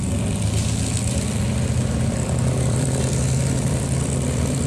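Taxiing P-51 Mustangs' Packard Merlin V-12 engines running at low taxi power, propellers turning: a steady, loud low drone. Its main tone steps up slightly in pitch about halfway through.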